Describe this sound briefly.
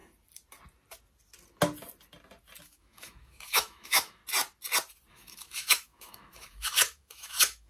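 Paper rose petals being scissor curled, a scissor blade drawn firmly along the paper again and again.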